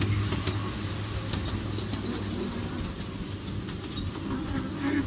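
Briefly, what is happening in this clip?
A 1/6-scale ride-on miniature train running along its track, heard from a passenger seat.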